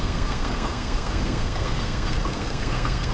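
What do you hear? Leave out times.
Kayak paddle strokes: the blades dipping and dripping, with water trickling and lapping along the hull in many small, faint splashes. A steady low hum runs underneath for part of the time.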